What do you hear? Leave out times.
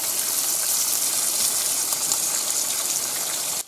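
Steady heavy rain hissing down on the lake and the boat.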